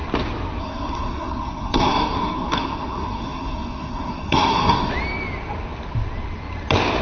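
Aerial fireworks exploding: three sharp bangs about two and a half seconds apart, each trailing off in an echo.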